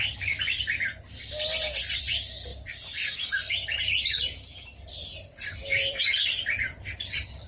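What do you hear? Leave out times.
Aviary birds calling.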